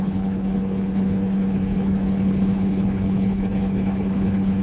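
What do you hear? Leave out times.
Gyroplane engine and propeller running at a steady cruise drone, mixed with rushing wind.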